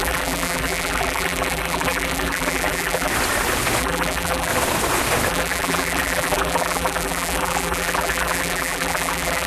rain frog 210511 0085
Rain at night with frogs in the background